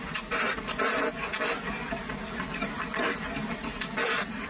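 Person slurping saucy noodles in chili oil from a bowl, in about five short, loud slurps: three in quick succession in the first two seconds, then two more spaced about a second apart.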